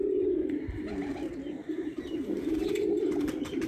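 Pigeons cooing, several low, pulsing coos one after another.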